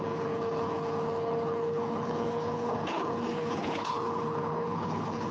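Hitachi Zaxis 210F amphibious excavator running steadily, its diesel engine under a constant high whine, with a couple of brief higher-pitched noises partway through.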